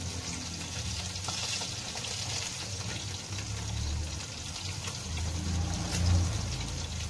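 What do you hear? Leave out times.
Hot cooking oil sizzling steadily in a frying pan.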